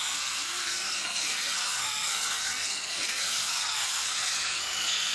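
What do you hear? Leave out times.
Handheld domestic steam cleaner jetting steam through a cloth-wrapped nozzle onto soapy canvas: a steady hiss whose tone shifts slightly as the nozzle is wiped across the fabric.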